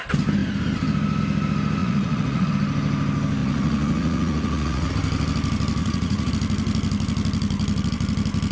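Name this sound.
motorcycle engine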